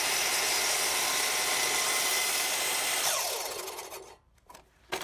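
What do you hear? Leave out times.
Makita sliding compound miter saw running and cutting through a walnut board, with a steady high whine over the noise of the cut.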